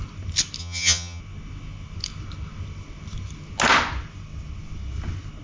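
Small clicks and taps from hands handling fishing tackle and tools on a hard countertop, with one louder, longer noise about three and a half seconds in.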